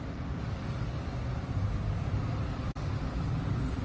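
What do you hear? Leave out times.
A line of school buses driving past, their engines running steadily with road noise.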